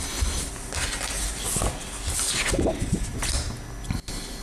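Paper rustling with a scatter of light taps and clicks as sketchbook pages are handled and turned.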